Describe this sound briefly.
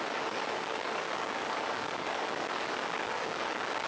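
Steady rushing hiss with a faint, unchanging hum, on the audio of an analogue FPV video feed from a model plane.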